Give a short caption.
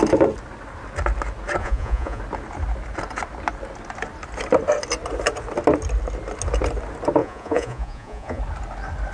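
Handling noise from electrical work: scattered sharp clicks, taps and clattery scrapes of a screwdriver on the terminal screws of a porcelain knife-switch cut-out and of the plastic enclosure and its parts being handled.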